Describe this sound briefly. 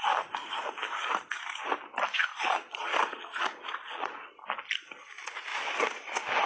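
Close-miked shaved ice crunching: a metal spoon digging through matcha-dusted shaved ice and mouthfuls of the ice being crunched and chewed, a dense, irregular crackle with brief pauses.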